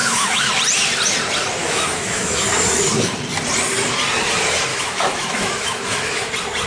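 Electric radio-controlled cars' motors whining, pitch rising and falling repeatedly with the throttle, over a steady rushing noise.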